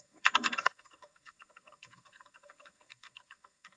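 Computer keyboard keystrokes: a quick burst of typing about half a second in, then a string of fainter taps.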